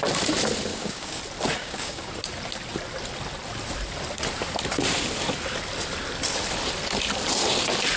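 Water sloshing and splashing, with scattered knocks, louder for a couple of seconds near the end.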